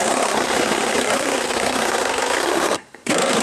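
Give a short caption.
Pneumatic air chisel hammering rapidly as it cuts through the sheet metal of a GMC Yukon's outer quarter panel.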